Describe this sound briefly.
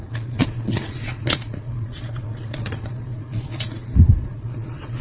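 Trading-card hanger box packaging being torn open and handled.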